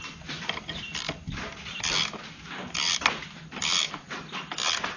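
Ratcheting wrench tightening a dirt bike's front axle nut: five short clicking bursts about a second apart, one for each swing of the wrench.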